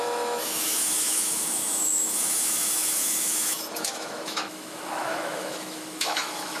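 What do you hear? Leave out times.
Automatic CNC glass drilling machine working through its cycle.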